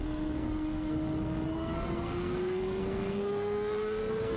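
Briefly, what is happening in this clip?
BMW M1000RR's inline-four engine running through a full titanium exhaust (Akrapovic headers, SC Project slip-on), heard from the rider's seat.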